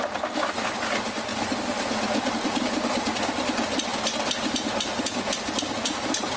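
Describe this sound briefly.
Busy street-market ambience: many voices chattering, with small engines running.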